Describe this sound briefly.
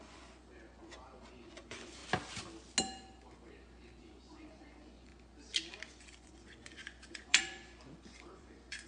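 Eggs cracked one after another against a ceramic bowl: about fifteen sharp taps at irregular intervals, each with a short ringing of the bowl.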